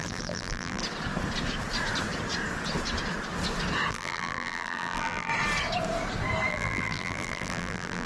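Chickens calling: a rooster crows once, about four seconds in, lasting about a second and a half, with a fainter call near the end and scattered high chirps throughout.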